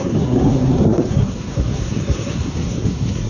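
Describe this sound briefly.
Heavy rain and hail pouring down in a thunderstorm.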